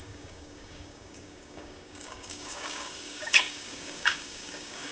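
Vinegar squirted from rubber-bulb droppers onto baking soda in a plastic tub, with a soft fizzing hiss from the reaction and two short, sharp wet squirts a little under a second apart in the second half.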